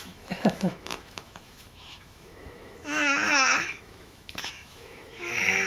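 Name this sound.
baby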